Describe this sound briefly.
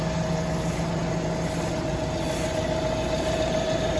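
Fendt 512 tractor's diesel engine idling steadily, a low hum with a steady higher tone over it.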